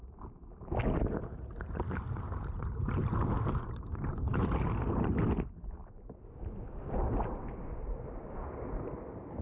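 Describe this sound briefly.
Whitewater of a river in high water rushing and churning.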